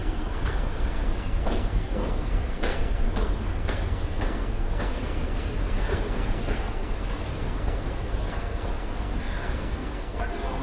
Düsseldorf, main station, sub way stop - düsseldorf, hbf, u-bahn haltestelle
At the subway stop of the main station.
soundmap nrw: social ambiences/ listen to the people - in & outdoor nearfield recordings
24 January 2009